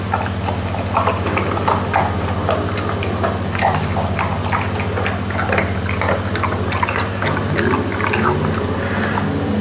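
A spaniel eating a meal of raw minced tripe mixed with kibble from a stainless-steel bowl: faint, irregular wet chewing and clicking, a few sounds a second.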